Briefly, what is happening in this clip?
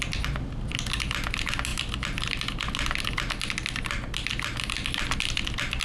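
Fast, continuous typing on a Viendi 8L mechanical keyboard fitted with lubed TTC OS switches, a nickel-plated plate and GMK keycaps: a steady stream of keystrokes, broken by a few brief pauses.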